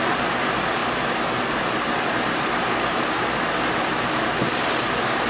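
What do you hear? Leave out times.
Prismacolor colored pencil scratching across paper in short repeated shading strokes over a steady background hiss.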